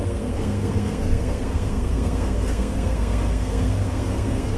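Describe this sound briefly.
A steady low rumble, with small clicks and handling sounds as cooking oil is poured from a plastic bottle into a frying pan.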